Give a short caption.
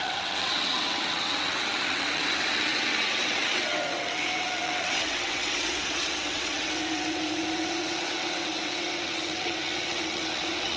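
Diesel engines of heavy trucks, a Mitsubishi Fuso 8x4 and a Hino 500, running close by as they climb a rough dirt road.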